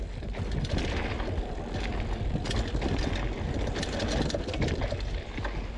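Mountain bike rolling down a dirt trail: tyres on loose ground and the bike rattling over bumps, with heavy wind rumble on the camera microphone.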